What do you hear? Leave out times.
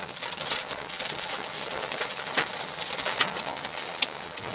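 Heavy rain and hail pelting a car's windshield and roof, heard from inside the cabin as a dense hiss scattered with sharp strikes.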